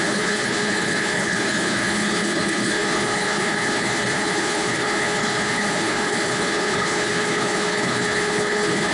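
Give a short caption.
Electric drive motors and gearing of a BODE 60 VP welding turntable running, a steady motor whine with several tones as the table tilts and turns.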